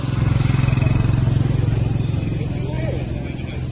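A motorcycle engine running close by, a low rapid pulsing that starts at once and grows gradually quieter, with people talking faintly in the background.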